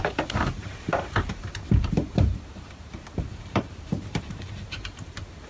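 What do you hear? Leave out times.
Hand screwdriver undoing small screws from a caravan window blind's plastic corner fittings: irregular light clicks, taps and scrapes of the tool and plastic parts, with a few louder knocks.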